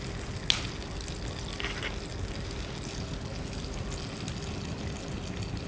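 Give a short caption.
Oil simmering and sizzling in a pan for ajillo, with a steady low rush and scattered sharp pops.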